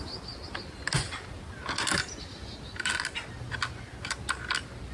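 Bolt of a .223 Remington bolt-action rifle being worked after a shot to extract the spent case: a sharp metallic click about a second in, then short sliding sounds and a run of lighter clicks.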